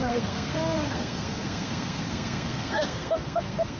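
Heavy surf breaking on a beach, a steady roar of crashing waves. Voices cry out over it in the first second, and a quick run of short, laugh-like bursts comes about three seconds in.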